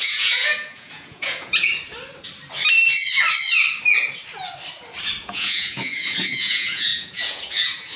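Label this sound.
parakeet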